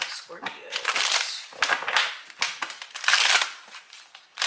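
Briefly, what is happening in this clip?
A deck of tarot cards being shuffled by hand: a quick, irregular run of papery snaps and rustles.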